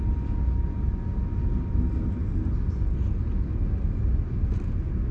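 Steady low rumble of background noise, with a faint thin high tone that fades out about two seconds in.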